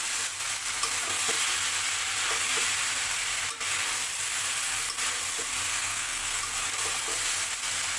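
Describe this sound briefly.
Mixed vegetable curry sizzling steadily in an open metal wok as the vegetables cook through.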